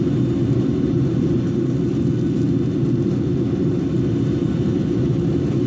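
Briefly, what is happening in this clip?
Jet airliner cabin noise from a window seat during the climb: the engines and rushing air make a loud, even low rumble, with a faint steady hum above it.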